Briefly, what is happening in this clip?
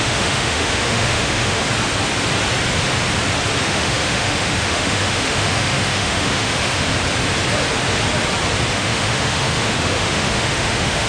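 Rain Vortex, a 40-metre indoor waterfall, pouring in one column through the dome into its pool: a steady, even rush of falling water that does not change.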